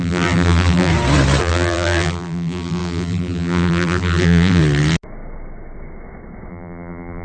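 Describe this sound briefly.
Motocross dirt bike engine revving up and down, its pitch rising and falling.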